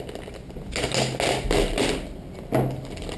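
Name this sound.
plastic bag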